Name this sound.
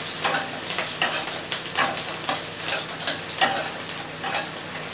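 frying food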